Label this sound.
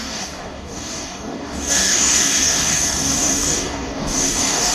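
train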